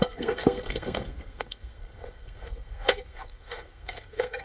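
Hands working dough and flour on a large round metal tray: scattered light scrapes and taps, a few sharper ticks about a second in, again near three seconds and near the end.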